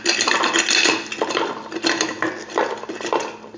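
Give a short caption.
Oreo cookies clinking against a glass jar and clattering onto a wooden chopping board: scattered knocks as they are taken out by hand.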